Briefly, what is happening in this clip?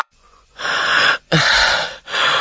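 A person breathing audibly.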